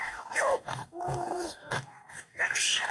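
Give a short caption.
A baby's breathy vocal sounds while sucking on its fists.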